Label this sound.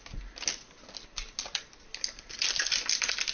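card pack wrapper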